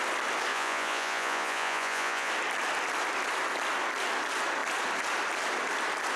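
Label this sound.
applause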